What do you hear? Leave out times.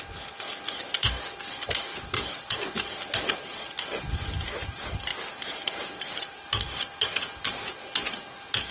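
Brayer rolling acrylic paint out across a gel printing plate, giving irregular sticky clicks and ticks.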